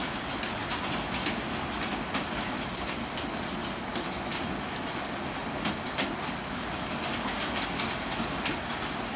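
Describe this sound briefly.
Steady rainstorm, with many individual drops ticking sharply on nearby surfaces.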